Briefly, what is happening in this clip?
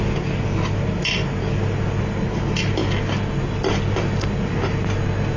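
A few short clinks of kitchen utensils.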